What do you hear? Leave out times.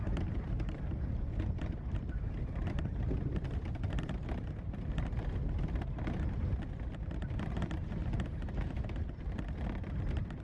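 Passenger bus on the move, heard from inside: a steady, loud rumble of engine and road noise with many small rattles and knocks.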